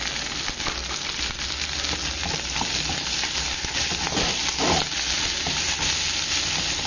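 Diced onion and sliced linguiça sausage sizzling in a pot, with crackling, while a wooden spoon stirs them.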